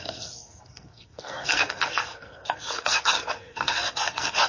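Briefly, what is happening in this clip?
Scissors cutting through a sheet of brown paper in quick runs of snips.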